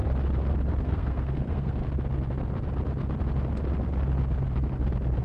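Cessna 182's piston engine and propeller running steadily at taxi power, heard as a constant low drone inside the cockpit.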